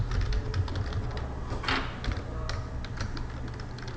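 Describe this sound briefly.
Typing on a computer keyboard: a quick run of key clicks as a line of text is typed out.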